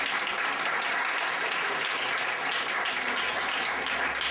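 A small crowd of guests applauding, many hands clapping at an irregular pace.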